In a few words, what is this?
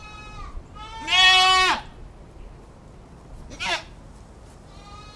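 goat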